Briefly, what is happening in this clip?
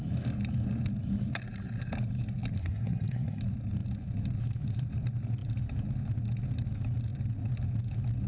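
Steady wind and road rumble on the microphone of a camera mounted on a mountain bike riding fast on asphalt.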